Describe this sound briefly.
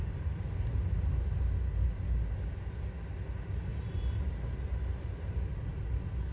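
Steady low rumble of road and engine noise inside a moving car, with short vehicle horn toots.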